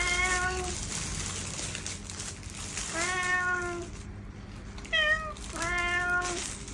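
Domestic cats meowing four times: three long meows held at a level pitch and one short, higher meow about five seconds in. A sharp click comes just after the start.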